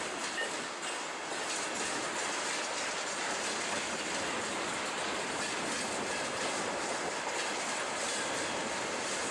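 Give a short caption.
Freight train of railway tank cars rolling past close by, wheels clattering steadily over the rail joints.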